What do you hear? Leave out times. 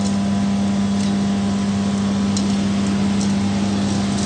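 Vacuum truck running steadily with a strong, even low hum while it sucks out a grease trap.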